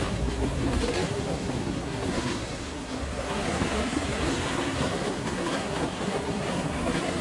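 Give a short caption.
Freight train's cars rolling past: a steady rumble of steel wheels on rail with a clickety-clack over the rail joints.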